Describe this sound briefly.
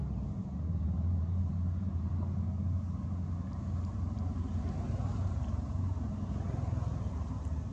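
Steady low rumble of motor-vehicle engines, swelling and easing several times, with faint voices under it.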